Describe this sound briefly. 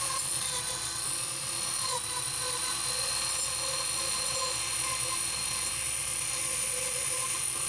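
Handheld rotary tool running with a steady high-pitched whine as it grinds the metal body of a die-cast toy tractor.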